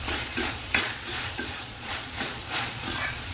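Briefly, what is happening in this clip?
Carrot and capsicum strips sizzling as they stir-fry on a high flame in a stainless steel kadai, with a spoon scraping and clicking irregularly against the pan as they are stirred.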